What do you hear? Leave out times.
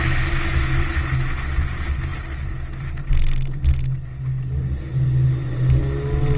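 Infiniti G35 driving slowly, heard from a camera mounted on the car's outside: steady wind buffeting and road rumble.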